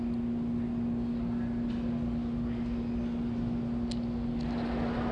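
A steady low machine hum, one constant pitch, over a low rumble of room noise. A wider hiss of noise rises near the end.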